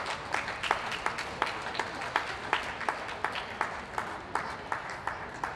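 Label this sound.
crowd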